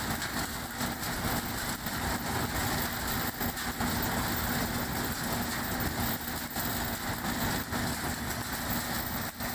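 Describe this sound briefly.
Chickpea threshing machine running steadily: a loud, continuous mechanical din with a steady low hum under it.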